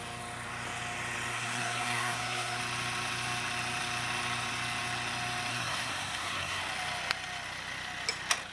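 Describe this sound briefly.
Land Rover Defender engine idling steadily.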